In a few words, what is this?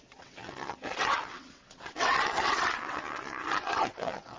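wolf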